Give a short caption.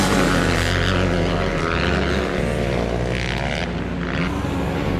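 Motocross dirt bike engines revving as riders race the track, the pitch rising and falling again and again with the throttle.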